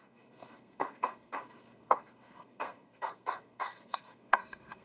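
Chalk writing on a chalkboard: about a dozen short scratching strokes and taps as numbers are chalked up, one at the start and then a steady run after a pause of about a second.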